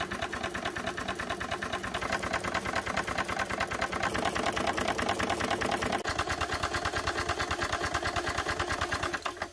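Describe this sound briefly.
A 3-inch scale freelance Burrell steam traction engine running, with a fast, even mechanical beat.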